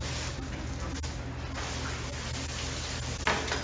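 Water spraying from a hose nozzle onto a red drum fillet to rinse it, hissing in uneven bursts with the longest spray through the middle.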